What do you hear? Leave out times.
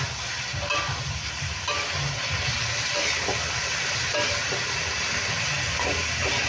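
Shrimp, carrots and green beans stir-frying in a metal wok: a steady sizzle.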